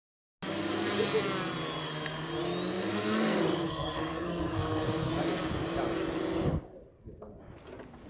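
Small electric motors of a homemade multirotor drone running at speed, a steady loud whir with a whine that rises about halfway through, cutting off suddenly near the end.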